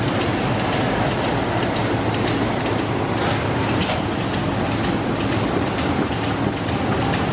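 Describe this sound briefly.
Sheet-fed offset printing press running.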